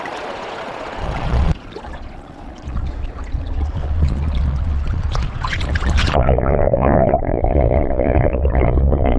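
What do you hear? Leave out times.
Moving river water heard through a camera microphone that is underwater: a muffled, low rumble of current with gurgling and many small knocks.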